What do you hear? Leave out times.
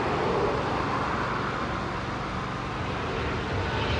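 Jet airliner engines: a loud, steady rumble with a faint whine that drifts in pitch.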